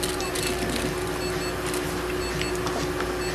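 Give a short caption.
Steady electrical hum of a machine.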